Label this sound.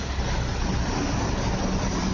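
bus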